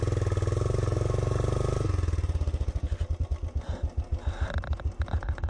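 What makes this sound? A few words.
motorcycle engine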